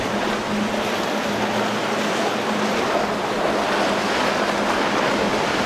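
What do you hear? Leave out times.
Large center-console boat running at speed on multiple outboard engines: a steady engine drone under the rush of spray and wake, with wind buffeting the microphone.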